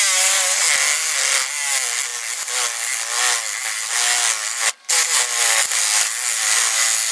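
Ryobi 18-volt cordless reciprocating saw cutting through an old rubber control arm bushing, its whine rising and falling as the blade loads up. It stops for a moment a little past halfway, then cuts again. The bushing is being sawn through so it can be pressed out.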